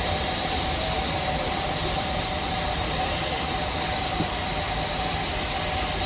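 Steady hiss with a faint steady hum from a distant steam locomotive standing with steam up, waiting to depart.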